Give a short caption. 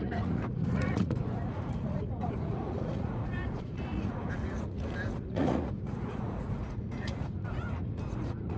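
Ballpark ambience: scattered, faint voices of players and spectators over a steady background, broken by a few sharp pops.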